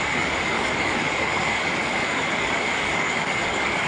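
Steady rain, an even, unbroken hiss that does not change.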